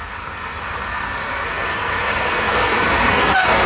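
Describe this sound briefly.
Electric passenger train approaching at speed, its running noise building steadily.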